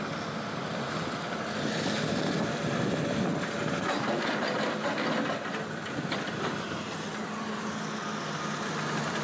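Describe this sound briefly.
Diesel excavators working: engines running steadily.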